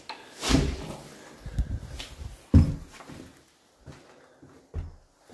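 A door being opened and people stepping through: a few separate dull knocks and thumps, the sharpest about three seconds in, with quieter shuffling between them.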